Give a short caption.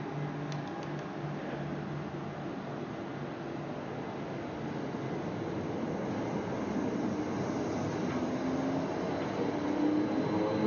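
Greater Anglia electric multiple unit pulling out of the platform with a steady hum.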